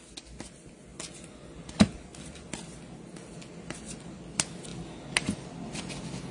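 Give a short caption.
Baseball trading cards being slid and flipped through by hand, giving soft scattered clicks and snaps of card edges at irregular intervals.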